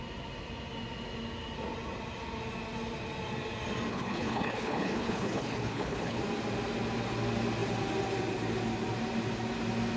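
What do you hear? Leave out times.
New York City subway train running, growing steadily louder, with several steady whining tones over the rumble.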